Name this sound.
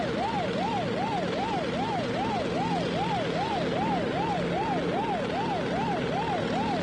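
siren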